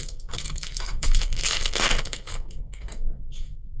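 Trading cards and foil card-pack wrappers being handled: crinkling and rustling that is densest and loudest in the middle, then dies away.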